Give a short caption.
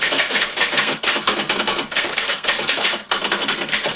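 Manual office typewriter being typed on fast, a rapid clatter of key strikes. After a few quieter knocks.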